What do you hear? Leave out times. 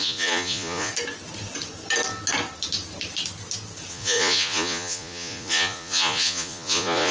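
Steel spoon scraping and clinking irregularly against a stainless steel kadai while stirring a tempering of mustard seeds, cumin, curry leaves and dried red chillies, with the oil sizzling underneath: the tempering is being fried until done.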